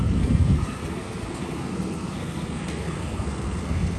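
Street traffic: a steady low rumble of passing road vehicles, swelling louder within the first second.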